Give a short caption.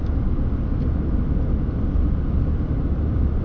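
Steady low road rumble inside a car's cabin as it drives at highway speed.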